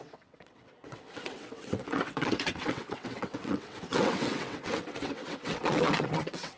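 Cardboard box being opened and its cardboard insert tray slid out, with irregular rustling and scraping of cardboard on cardboard starting about a second in.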